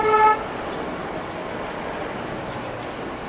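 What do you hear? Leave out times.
Riding a scooter, with a steady rush of wind and road noise.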